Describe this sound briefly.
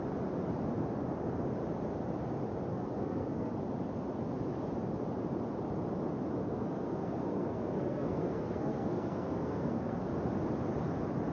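Steady beach ambience: an even, low rushing of ocean surf mixed with wind on the microphone, with no distinct engine or motor tone.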